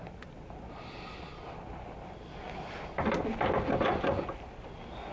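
Cast-iron bench vise being worked by its handle: a quick flurry of metallic clicks and clanks lasting about a second, a little past halfway through.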